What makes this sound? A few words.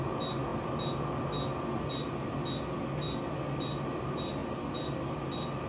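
patient monitor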